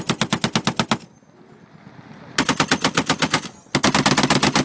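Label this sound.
machine gun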